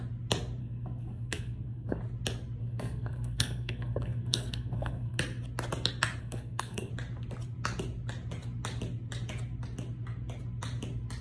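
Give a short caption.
Tap dancing: metal taps on patent tap shoes striking a smooth hard floor in a quick, irregular stream of sharp clicks.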